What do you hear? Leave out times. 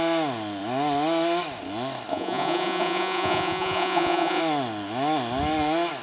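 Chainsaw cutting into a tree trunk, its engine pitch repeatedly dropping as the chain bites and climbing again.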